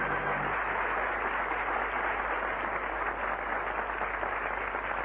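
Studio audience applauding, over the tail of a held organ chord that stops under a second in.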